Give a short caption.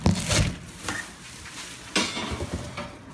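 Clear plastic wrapping rustling and crinkling as it is handled.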